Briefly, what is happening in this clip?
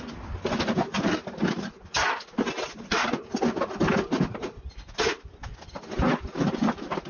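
Sheet-metal clanking and rattling as an outdoor air-conditioner condenser unit is taken apart, its fan top and louvered side panels handled and set down in a string of irregular knocks.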